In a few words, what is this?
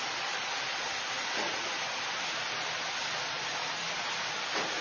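excavator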